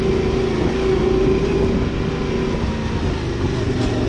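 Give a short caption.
Yamaha Ténéré 700's 689 cc parallel-twin engine running steadily at low speed on a dirt track, with tyre and gravel noise and a few light clicks.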